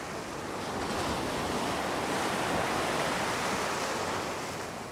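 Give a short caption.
Ocean surf.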